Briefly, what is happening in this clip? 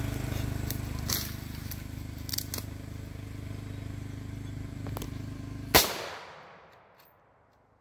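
.308 rifle firing three shots.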